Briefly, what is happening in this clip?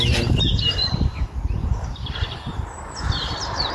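A few sharp knocks and clunks from a bicycle wheel being worked back into the frame, with a low rumble between them and faint high chirping behind.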